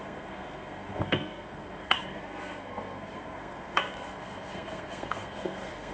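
Wooden rolling pin rolling out a ball of paratha dough on a floured board, with three sharp knocks as the pin and hands meet the board, over a steady low background hum and hiss.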